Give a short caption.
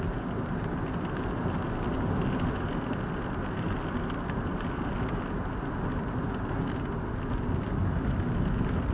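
Steady road noise heard from inside a moving car: tyres on a wet road surface with the engine underneath.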